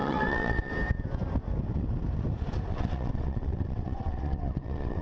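Loud steady rush of wind on the microphone and the rumble of a roller coaster train running along its track, with a brief high whine in the first second or so.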